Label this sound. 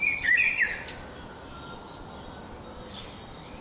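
songbird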